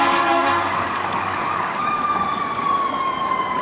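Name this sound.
fire truck siren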